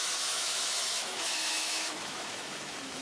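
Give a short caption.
Porsche 996 GT3 Cup race car's flat-six engine pulling hard at racing speed.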